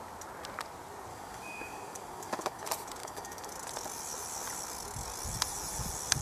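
Fixed-spool fishing reel being worked while a hooked common carp is played on a bent rod: scattered sharp clicks, then a steady high whirr from about three and a half seconds in.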